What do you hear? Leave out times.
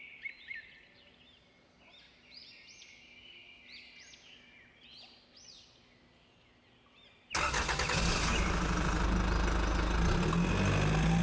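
Birds chirping.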